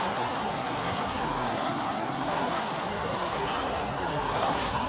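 Steady sea surf with wind noise on the microphone.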